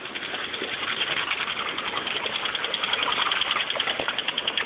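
Impact lawn sprinkler ticking fast and evenly as it sprays, with a single sharp click about four seconds in.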